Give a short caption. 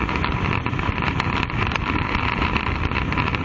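Bandolero race car's small single-cylinder engine running steadily at speed, heard loud from inside the cockpit.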